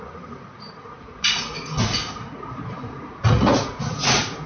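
TV packaging being handled, cardboard and polystyrene foam rubbing and knocking: three sharp scraping noises, the loudest near the end.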